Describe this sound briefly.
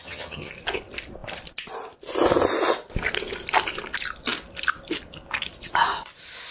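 A person slurping instant ramen noodles in several long, noisy slurps, with wet chewing in between.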